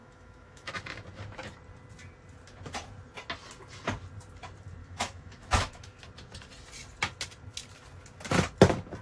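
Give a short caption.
Scattered knocks, clicks and clatters of cooking gear being handled and set down on a plastic counter, as a slim cassette gas stove and a frying pan are put in place.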